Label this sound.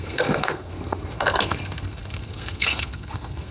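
water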